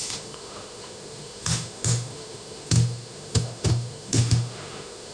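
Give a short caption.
Utility knife blade cutting and scraping the plastic covering of a multimeter probe lead on a wooden board.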